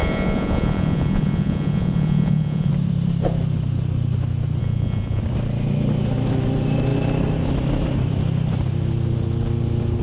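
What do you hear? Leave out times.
Sport motorcycle engine heard from the saddle at road speed, with rushing wind.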